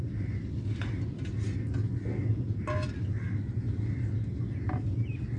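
Wooden spatula stirring milky vermicelli in an aluminium pot, knocking against the pot with a few sharp clicks, over a steady low rumble. Birds chirp faintly in the background, more often near the end.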